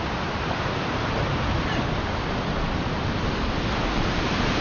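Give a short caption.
Outdoor street ambience.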